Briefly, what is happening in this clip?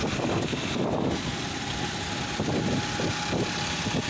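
A motor vehicle's engine running steadily as it travels along a road, with road and wind noise around it.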